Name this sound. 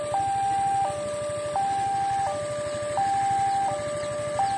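level crossing siren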